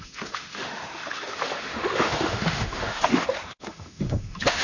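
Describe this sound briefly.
Water splashing and sloshing beside a kayak as a hooked fish thrashes at the surface and is brought to the net.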